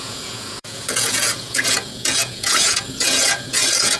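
A spoon stirring coconut milk in a metal pot, scraping and clinking against the pot about twice a second. The stirring starts about a second in and grows louder towards the end.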